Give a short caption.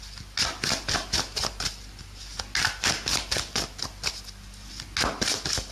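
Tarot cards being hand-shuffled.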